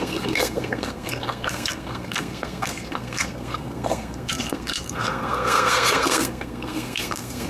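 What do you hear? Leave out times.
Close-miked eating of chewy spicy instant noodles.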